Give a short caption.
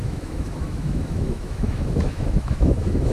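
Wind buffeting an outdoor microphone.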